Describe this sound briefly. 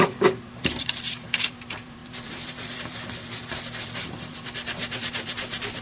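Ink sponge rapidly dabbing and rubbing ink onto the edges of a die-cut cardstock butterfly: a faint, quick patter of soft taps.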